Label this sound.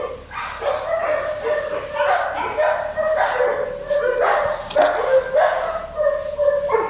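dog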